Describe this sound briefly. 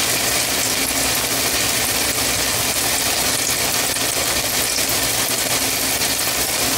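Egg pancake with onion and bell pepper frying in a nonstick pan: a faint, steady sizzle with fine crackles.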